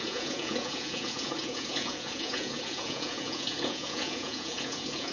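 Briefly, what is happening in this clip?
Homemade water aspirator vacuum pump made from brass plumbing fittings, with mains water rushing steadily through its jet as it pulls a vacuum.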